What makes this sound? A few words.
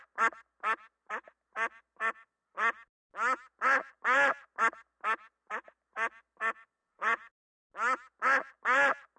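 duck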